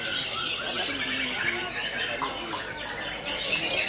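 Several caged white-rumped shamas singing at once, a dense, overlapping tangle of whistled and trilled phrases mixed with harsh notes.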